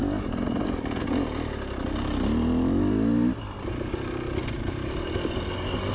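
KTM 300 XC two-stroke dirt bike engine revving as the bike is ridden, the pitch rising and falling with the throttle. It climbs for about a second and then drops off sharply about three seconds in, when the throttle is shut, and runs on at lower revs.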